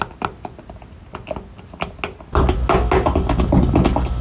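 A metal utensil clicking and scraping against the side of a mixing bowl while stirring a thick barbecue sauce, in a quick run of taps that gets louder about halfway through.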